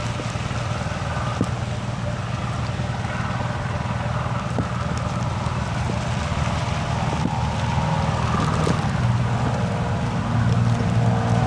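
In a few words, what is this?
ambience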